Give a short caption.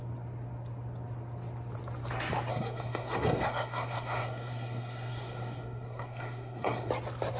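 Knife sawing through a rack of smoked ribs on a plastic cutting board: bursts of scratchy rasping strokes.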